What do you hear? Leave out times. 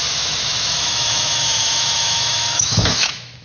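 Power drill with a hole saw cutting a round hole through GIB Aqualine wallboard.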